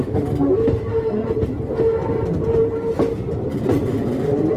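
Passenger train coaches running along the track, heard from the open doorway, with a steady rumble and a few sharp clacks from the wheels over the rail joints. A squealing tone from the wheels comes and goes as the train rounds a curve.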